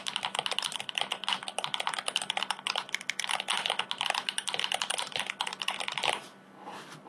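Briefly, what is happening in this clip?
Continuous typing on an AM Hatsu split ergonomic mechanical keyboard with stock Icy Silver switches and Angry Miao Glacier keycaps: a dense run of keystroke clacks.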